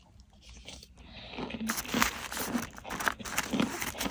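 Close-miked biting and chewing of a hard pressed powder brick: quiet at first, then, about one and a half seconds in, a run of crisp crunches as it is bitten and chewed.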